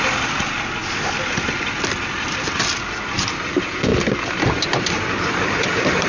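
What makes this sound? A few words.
camera handling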